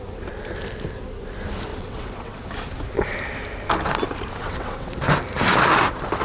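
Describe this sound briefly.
Wooden beehive cover and feeder being handled and set down on a neighbouring hive: scattered light knocks and scrapes.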